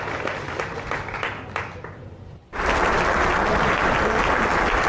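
Applause, a dense patter of many hands clapping. It fades away about two seconds in, then cuts back in suddenly at full strength a moment later.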